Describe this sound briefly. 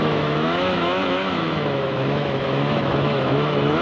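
Jet-drive outboard motor pushing a jon boat at speed, with water rushing past the hull.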